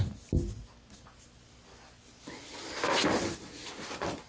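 A single soft thump about half a second in, then a large folded paper poster rustling and crinkling as it is picked up and folded by hand.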